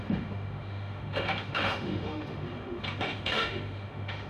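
Hard parts of a model helicopter kit clattering and knocking against a glass tabletop and a metal tin as they are handled: a few scattered clinks and rattles over a steady low hum.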